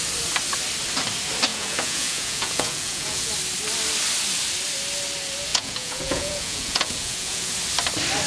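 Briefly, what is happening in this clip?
Hotteok sweet pancakes sizzling as they fry in margarine, a steady hiss.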